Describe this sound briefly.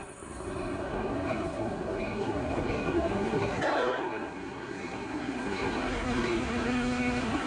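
NJ Transit commuter train approaching and pulling into the station platform.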